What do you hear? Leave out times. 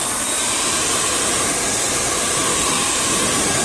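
Electric paint sprayer running and spraying thinned chalk paint: a loud, steady blowing hiss.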